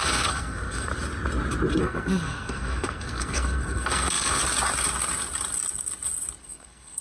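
Plastic oil-drain bucket and cardboard being dragged over a concrete driveway: rustling and scraping in two bouts, one at the start and one about halfway through.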